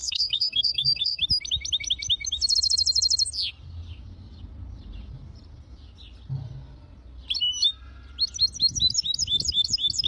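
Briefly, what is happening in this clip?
Goldfinch × canary hybrid singing.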